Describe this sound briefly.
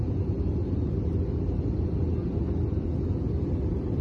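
Steady, loud cabin noise of an airliner in flight, heard from a window seat beside the engine: the jet engine running and air rushing past the fuselage.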